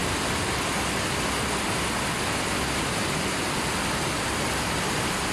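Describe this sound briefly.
Fast river flowing over boulders and stones: a steady, even rush of water.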